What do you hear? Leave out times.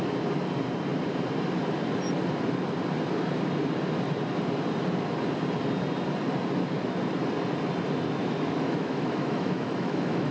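Steady cabin noise on a Boeing 767 flight deck during the descent: airflow and engine noise heard as an even, unbroken rumble.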